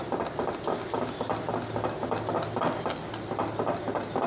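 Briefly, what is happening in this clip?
Wire balloon whisk beating thick cake batter in a glass bowl.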